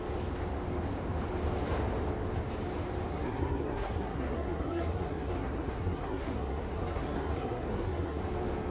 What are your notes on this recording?
recorded and created by Benjamin Vinck with a Tascam recorder